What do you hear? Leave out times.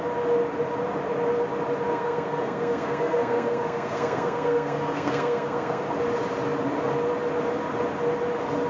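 Electric rack railcar of the Pilatus Railway running steadily on the cog line, a constant whine over an even running noise.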